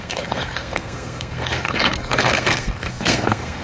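Soft, scattered crackles and rustles from a Solo Stove Lite twig stove as wood chips are sprinkled in and begin to smoke.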